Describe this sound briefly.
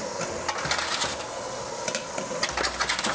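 Eggs clicking and knocking against a stainless steel folding steamer basket as they are set in one by one, over a steady hiss from the pot of steaming water beneath.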